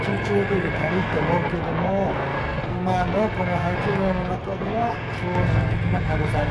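Ducati Panigale V2's 955 cc L-twin engine running steadily at low road speed, a low hum under the rider's voice, growing a little louder about five and a half seconds in.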